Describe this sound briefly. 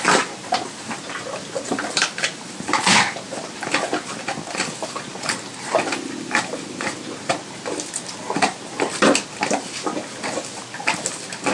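A basset hound gnawing a rawhide chew bone: irregular wet crunches and bites, with a few sharper cracks.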